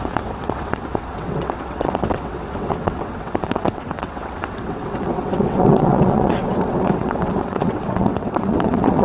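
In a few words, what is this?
thunderstorm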